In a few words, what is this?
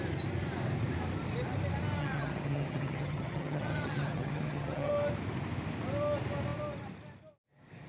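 bus engine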